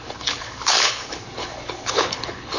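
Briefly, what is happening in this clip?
Close-miked eating: a run of sharp crunching bites into crisp food and raw cucumber, with chewing between.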